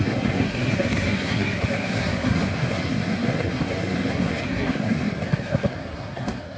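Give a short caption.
Passenger train coaches rolling along the rails: a steady low rumble with clatter.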